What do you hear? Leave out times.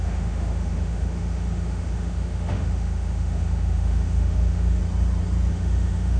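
2006 Dodge Caravan's 3.3-litre V6 idling steadily.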